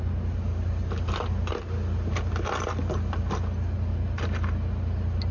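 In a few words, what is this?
metal clinking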